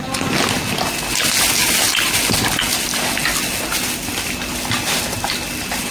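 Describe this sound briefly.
Dog eating a piece of fresh water chestnut.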